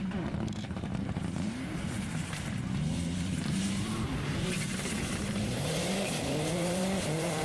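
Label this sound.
rally car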